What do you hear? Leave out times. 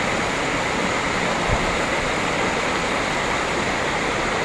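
Small woodland waterfall splashing down over rocks into a shallow pool: a steady, unbroken rush of falling water.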